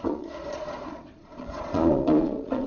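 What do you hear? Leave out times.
Hammer striking the steel box formwork of a freshly cast concrete pillar to knock the sheets loose.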